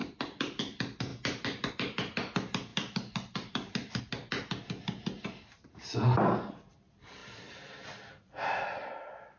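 Spice shaker of paprika shaken rapidly over raw pork steaks in a metal roasting pan, six or seven quick rattling shakes a second that stop about five and a half seconds in. Then one loud thump, and a short breathy sound near the end.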